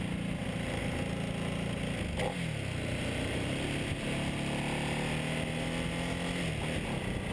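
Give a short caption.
Ducati Multistrada 1200S L-twin engine running under way, heard from the bike's own mount.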